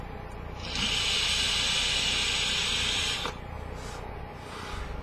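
Joyetech Cubis sub-ohm tank with a 0.5 ohm stainless steel coil being drawn on at 32 watts: a steady hiss of air and firing coil lasting about two and a half seconds. A soft breath out follows.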